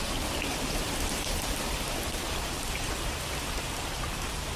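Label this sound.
rain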